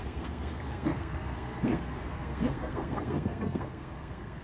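Bar of surf wax rubbed across a skimboard's deck in a series of short strokes, over a steady low rumble of wind on the microphone.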